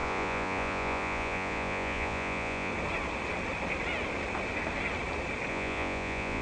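Steady outdoor background hiss and rumble across open water, with a few faint, short, high chirps scattered through it.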